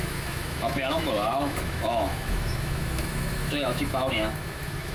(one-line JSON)
{"title": "Zhongzheng Rd., Xuejia Dist., Tainan City - Traditional market block", "date": "2019-05-15 08:32:00", "description": "In the market block, Fishmonger, Traditional market block, Traffic sound", "latitude": "23.23", "longitude": "120.18", "altitude": "7", "timezone": "Asia/Taipei"}